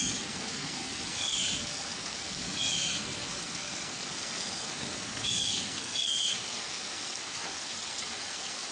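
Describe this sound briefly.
Thunderstorm with steady rain falling.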